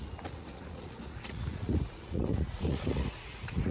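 Footsteps on a hard outdoor walkway, a few steps about two a second, starting about two seconds in, over a low rumble.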